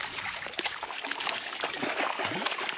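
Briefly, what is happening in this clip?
A hooked trout thrashing at the surface of a shallow creek, throwing irregular splashes over the steady rush of running water.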